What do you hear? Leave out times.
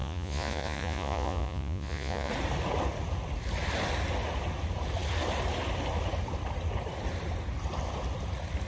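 Wind rumbling on the microphone over the sea.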